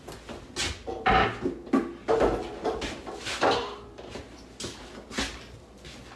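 Kitchen things being handled and set down on a counter, with a cutting board being cleared away: a string of about a dozen separate knocks and clatters, some sharp, some duller thuds.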